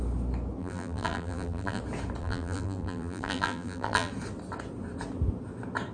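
Scattered light clicks and taps of a metal combination wrench working the chain-tensioning screw on a chainsaw's clutch cover, with a faint low hum underneath.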